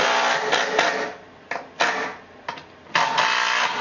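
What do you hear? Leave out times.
Cordless drill driving screws into a birch plywood cabinet base.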